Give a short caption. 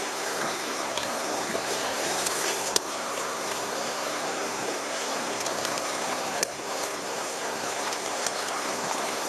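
Shallow stream water running and rippling around the landing net, a steady rushing with a few small clicks.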